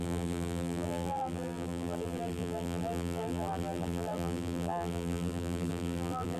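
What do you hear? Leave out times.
Steady cabin noise of a jet airliner in flight, the engine and airflow noise heard from inside the cabin.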